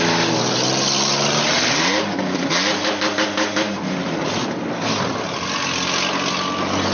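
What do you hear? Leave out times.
Several small demolition-derby cars' engines revving up and down, the pitch rising and falling again and again as they push through the mud.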